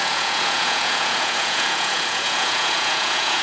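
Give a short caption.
Underground two-boom hydraulic drill rig running with a steady, even mechanical noise that sets in abruptly and holds at one level.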